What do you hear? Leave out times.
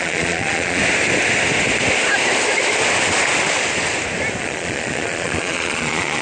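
Ocean surf breaking and washing over the shallows, a steady rush of water.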